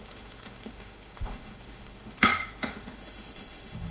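Kitchen utensil clatter: a dull knock, then a sharp metallic clink with a brief ring and a smaller clink just after, over a faint steady sizzle of zucchini slices frying in a pan.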